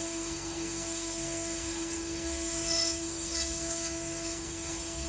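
High-speed CNC spindle running a small carbide end mill through aluminium, giving a steady tone, with the high hiss of mist coolant spraying at the cut.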